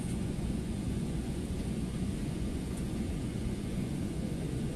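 Steady low rumble inside an airliner's cabin as it taxis, from its jet engines and the ground roll.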